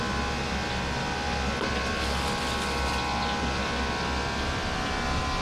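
Steady hum of kitchen machinery with several held tones, a sharp click about one and a half seconds in, and soft knife taps on a plastic cutting block near the end as raw heart is sliced.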